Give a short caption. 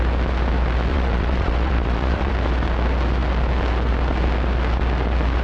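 Steady hiss over a constant low hum, with scattered faint clicks. No band or crowd is heard: this is the bare noise floor of a silent home-movie film transfer.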